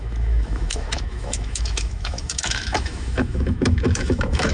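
Hand screwdriver with a Torx 25 bit working screws in a car's dashboard trim: a run of irregular small metallic clicks and taps, with a louder clatter near the end.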